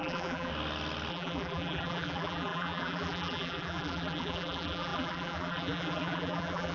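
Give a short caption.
John Deere 3020 tractor engine running steadily under load as it pulls a John Deere 9501 pull-type combine harvesting wheat, mixed with the combine's threshing machinery.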